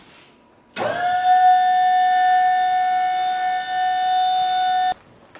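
A loud siren-like wail that sweeps up in pitch about half a second in, holds steady as a chord of several tones for about four seconds, then cuts off abruptly.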